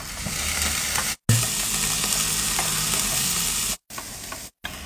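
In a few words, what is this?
sizzling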